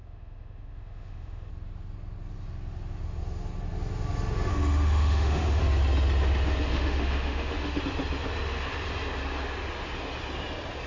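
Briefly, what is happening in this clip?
A CC 72000 diesel-electric locomotive passes hauling a train of coaches.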